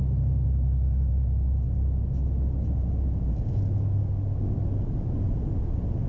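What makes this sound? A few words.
rumble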